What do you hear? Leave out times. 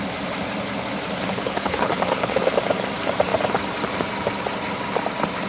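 Subaru Forester's 2.0-litre flat-four boxer engine idling steadily.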